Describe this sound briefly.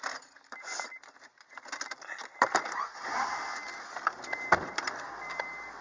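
Clicks, knocks and rustling from handling things in an Acura's cabin and glove box.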